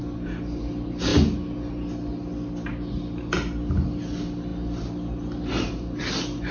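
A person crying over onions: a few short sniffs and sobbing breaths, the loudest about a second in, over a steady low room hum.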